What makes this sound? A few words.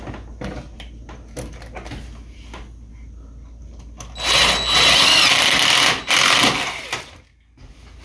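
cordless drill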